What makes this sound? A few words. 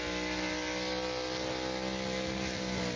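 tractor engine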